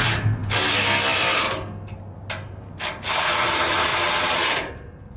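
Power ratchet run in bursts to tighten the bumper mounting nuts: a run at the start, another of about a second, two brief blips, then a longer run of about a second and a half before it stops.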